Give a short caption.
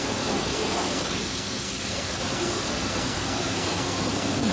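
Steady hiss and hum of an OKK HM1250S horizontal machining center running under power.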